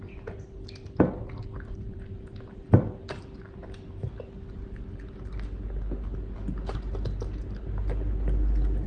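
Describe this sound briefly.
Miniature dachshund eating raw duck hearts and ground hare from a ceramic bowl.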